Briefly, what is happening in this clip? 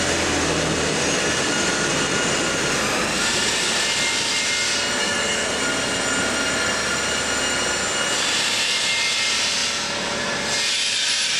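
PVC membrane vacuum press machine running through its heating and vacuum suction stage.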